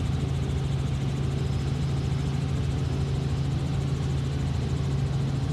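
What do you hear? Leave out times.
Robinson R44 Raven II helicopter in cruise flight, heard from inside the cabin: its Lycoming IO-540 piston engine and rotor make a steady, unbroken drone with a low hum.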